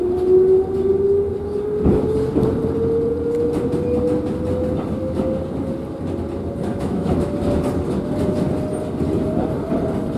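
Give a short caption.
Electric train pulling away from a station, heard from inside the carriage: the traction motors' whine rises steadily in pitch as it accelerates, with the wheels knocking over rail joints.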